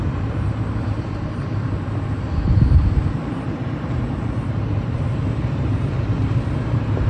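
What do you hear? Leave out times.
Lexus GX460's 4.6-litre V8 running at low revs as the SUV crawls over deep ruts, a steady low hum.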